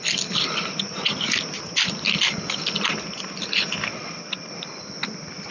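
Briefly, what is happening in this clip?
Knife slicing an onion on a plastic cutting board: an irregular run of crisp crunches and taps.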